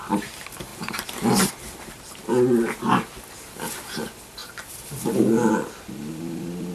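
Italian greyhounds growling as they play-fight: a low, steady growl, broken by a few short, louder snarls and yaps in the middle, before the steady growl picks up again about five and a half seconds in.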